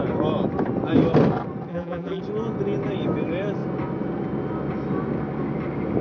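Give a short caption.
Engine and road noise inside a small car's cabin while driving at steady speed.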